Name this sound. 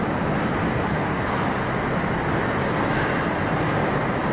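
overhead crane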